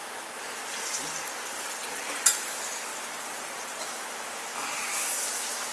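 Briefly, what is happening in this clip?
Steady hiss with a few short metallic clicks and clinks as an outboard engine piston is handled.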